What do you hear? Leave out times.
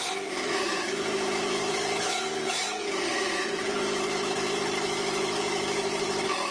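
Turbocharged Mitsubishi 4G63 four-cylinder of an Eclipse GST with a Forced Performance T28 turbo and no downpipe, the exhaust dumping straight out of the turbo.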